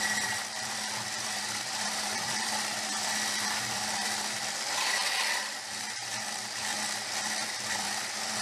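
Electric hand beater with a whisk attachment running steadily with a constant motor hum as it whips fresh cream in a plastic bowl.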